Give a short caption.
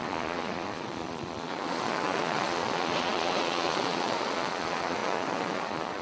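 Sea surf breaking and washing up a flat sandy beach.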